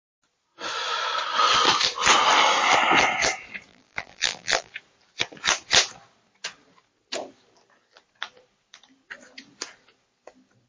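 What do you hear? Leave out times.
Sleeved trading cards being shuffled.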